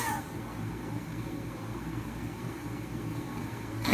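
A brief high, meow-like whine in the first half-second, then a steady low hum for the rest.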